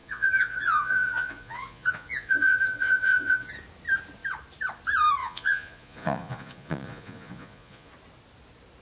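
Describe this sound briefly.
Cavalier King Charles Spaniel puppy whining: a run of high, thin whines, some held and some falling in pitch.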